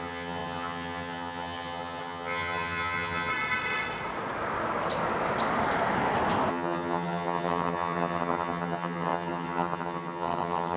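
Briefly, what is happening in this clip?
A vehicle passing.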